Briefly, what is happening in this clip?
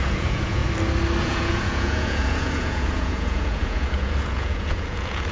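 Steady low electric-motor hum of an industrial sewing machine's under-table motor running.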